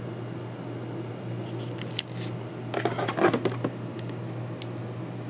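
Light clicks and rubbing of a steel revolver being handled, a cluster near the middle and one sharp click near the end, over a steady low hum.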